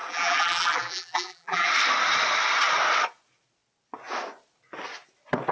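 A flat steel scraper dragged across freshly sawn pine boards, scraping the sawdust off their faces before kiln drying. There are two long scraping strokes, then shorter ones, a sharp knock about two-thirds in, and another long stroke near the end.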